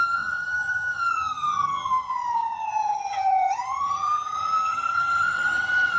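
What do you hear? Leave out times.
Fire engine wail siren.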